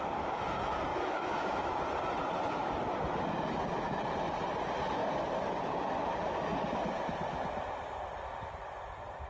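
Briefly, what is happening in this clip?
A locomotive-hauled passenger train passes close by without stopping.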